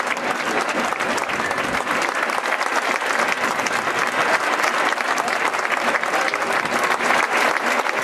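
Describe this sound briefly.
Large crowd applauding steadily, a dense unbroken patter of many hands clapping.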